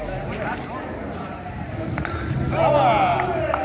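A single sharp metallic clink with a brief ring about two seconds in, and a smaller click near the end, from the thrown pieces of the throwing game, amid men's voices and chatter.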